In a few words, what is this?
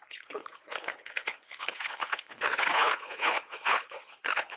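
ice crunching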